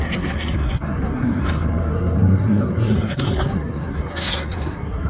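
Aerosol spray-paint can hissing in several short bursts as paint is sprayed onto a wall, over a steady low background rumble.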